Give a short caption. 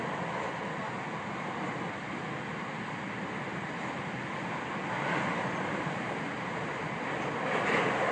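Cabin running noise of a JR West 521 series electric train on the move, heard inside the passenger car.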